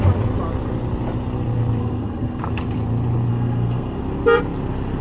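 A vehicle engine running steadily, with one short horn toot about four seconds in.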